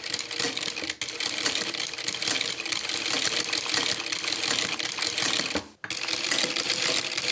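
Juki DDL-900B industrial single-needle lockstitch sewing machine running with a ruffler presser foot, pleating ribbon with a pleat every four stitches. It makes a fast, even run of clicks, with a short break about five and a half seconds in.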